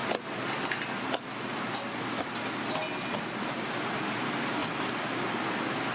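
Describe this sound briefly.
Steady noise of a kitchen ventilation fan.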